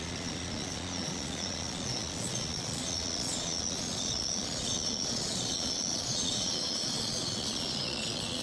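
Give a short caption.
Heavy rain hissing down over the station and tracks as a Hitachi Class 800/802 IET train runs past the platform.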